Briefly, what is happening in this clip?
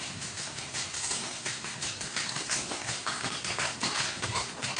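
A saddled mule's hooves clip-clopping at a flat-foot walk over a rocky, leaf-littered trail.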